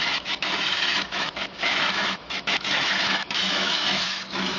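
A gouge cutting across the bottom of a wooden bowl spinning on a wood lathe: a loud, rough cutting noise that breaks off in several short gaps as the tool leaves the wood. The lathe's steady hum runs underneath.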